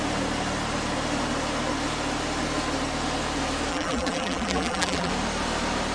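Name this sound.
lawn tractor engine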